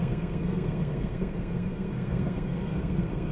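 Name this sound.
freight train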